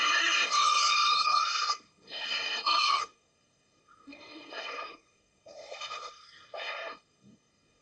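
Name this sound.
goat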